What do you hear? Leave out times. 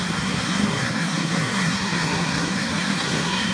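CONTEC Omega 450 single-disc floor grinder running steadily, its electric-motor-driven grinding disc stripping carpet glue and filler from a mastic asphalt floor: a steady low hum under an even grinding hiss.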